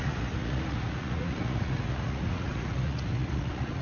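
Steady street-traffic noise from a stream of passing motorbikes, with a low engine hum underneath.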